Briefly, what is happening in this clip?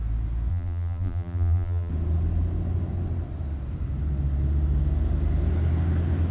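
Road traffic dominated by diesel big-rig semi trucks running past.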